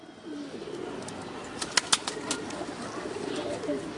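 Domestic pigeons cooing steadily in the loft, a low continuous murmur, with a few short clicks about halfway through.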